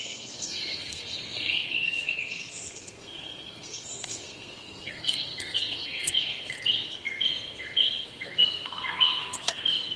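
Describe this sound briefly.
Several songbirds chirping and singing in quick repeated phrases, with a few faint clicks of a knife cutting into the wood of a small fork being whittled.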